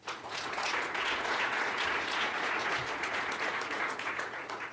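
Audience applauding, with many hands clapping at once; it starts just after the beginning, swells, and dies away near the end.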